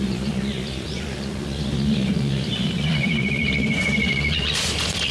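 A bird trilling, one steady high-pitched run of rapid notes lasting under two seconds, over a low outdoor rumble; a few sharp clicks about four and a half seconds in.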